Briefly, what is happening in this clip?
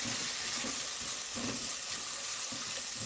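Tomato sauce sizzling in hot olive oil with sautéed onion and garlic in a metal pan, stirred with a silicone spatula.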